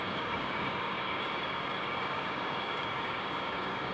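Web inspection and sheeting machine running steadily at speed: rollers turning and sheets being cut and fed along the conveyor, heard as a constant loud hiss with a low hum underneath.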